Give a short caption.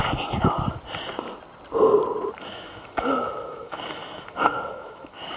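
A person breathing hard from climbing uphill under a heavy load.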